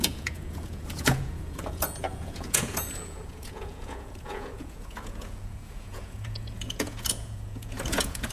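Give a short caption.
A wrench and hand tools clicking and clinking on metal brake line fittings and wiring in an engine bay, in short irregular clusters, over a steady low hum.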